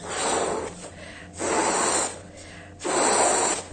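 A woman blowing up a latex party balloon by mouth: three long breaths, each under a second, about a second apart.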